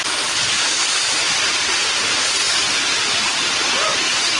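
Steady rush of stream water cascading over rocks.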